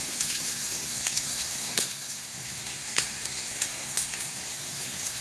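Beef sausages sizzling in a nonstick frying pan: a steady hiss with scattered crackles and pops.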